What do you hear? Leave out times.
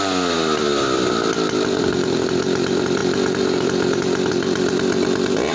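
Solo 60135 vintage 92cc two-stroke chainsaw engine running, with its throttle blipped several times, the pitch rising and falling in quick arcs.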